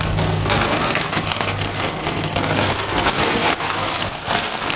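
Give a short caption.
Clear plastic packaging crinkling and rustling as it is handled, a dense crackle of many small clicks.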